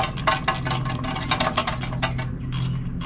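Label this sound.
ratchet wrench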